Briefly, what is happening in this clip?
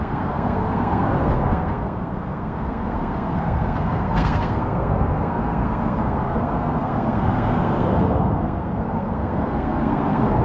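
Steady city street traffic noise, with motor vehicles such as cars and buses passing. A few short, sharp clicks or hisses break through it.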